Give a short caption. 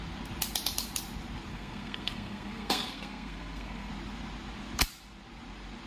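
Clicks and snaps from the exposed mechanism of an opened moulded case circuit breaker being worked by hand.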